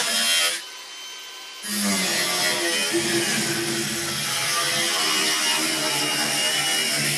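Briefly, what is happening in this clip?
Makita angle grinder's cut-off disc cutting through a steel saw blade: a loud, harsh cutting noise with the motor's pitch wavering under load.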